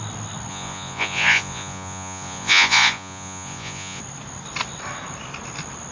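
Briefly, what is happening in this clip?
A fixed-blade knife shaving curls from a stick of resinous fat wood: soft scraping strokes with scattered sharp clicks and knocks.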